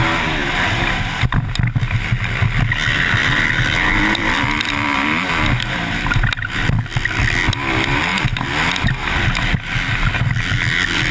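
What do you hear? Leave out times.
MX2 motocross bike engine racing at full throttle, its pitch rising and falling as it revs through the gears, with a few brief drops where the throttle is chopped. It is heard through a helmet-mounted camera.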